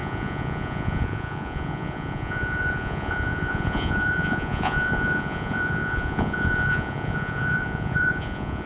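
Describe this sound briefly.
2012 Hitachi ZX290LC-5 excavator's diesel engine running steadily while the boom, arm and bucket work and the upper structure swings, with a few clunks.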